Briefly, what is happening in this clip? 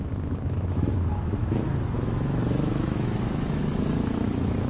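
A motor engine running with a steady low rumble.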